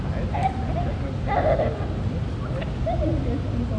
Wollankstraße, Berlin, Deutschland - Wollankstraße, Berlin - backyard between garages, children shouting, passers-by, siren, airplane, flies
Wollankstraße, Berlin - Backyard between garages, children shouting, passers-by, siren, airplane, flies.
[I used the Hi-MD-recorder Sony MZ-NH900 with external microphone Beyerdynamic MCE 82]
Berlin, Germany, 13 October 2012, ~13:00